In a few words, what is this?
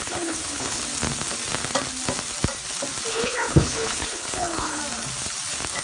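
frying onion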